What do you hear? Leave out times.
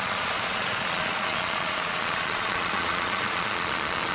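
A motor vehicle engine idling steadily.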